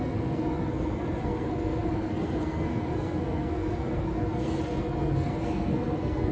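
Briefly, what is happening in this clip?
Beijing Subway Line 6 train standing at the platform, its onboard equipment giving a steady hum with several held tones.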